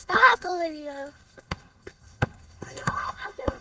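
A basketball bounced on asphalt: four sharp knocks, roughly two-thirds of a second apart, in the second half. A child's call comes early on, and faint children's voices run under the knocks.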